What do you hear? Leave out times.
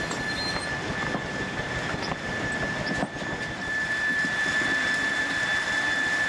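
Steam-powered sawmill machinery running, all driven by a single steam engine.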